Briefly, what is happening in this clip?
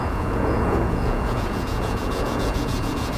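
A 1-inch 3M Trizact 3000 abrasive disc on a small hand block is rubbed over fresh clear coat in a steady, soft scratching. It is shaving down raised high spots of touch-up paint to level them with the surrounding finish.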